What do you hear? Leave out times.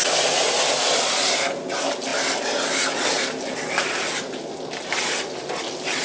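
Handheld hose spray nozzle spraying water onto a wet dog's coat, a steady hiss.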